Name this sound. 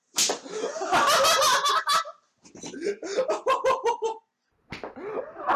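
whip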